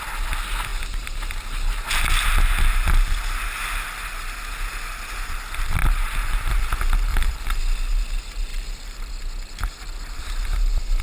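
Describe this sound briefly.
Skis sliding on packed snow, a steady hiss with low wind rumble on the skier's body-worn camera, broken by a few sharp clicks.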